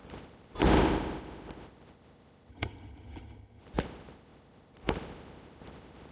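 Hard-soled shoes striking a stone-tiled floor in drill: one heavy stamp about a second in, the loudest, ringing on in a long echo, then three sharp footfalls about a second apart as he marches off.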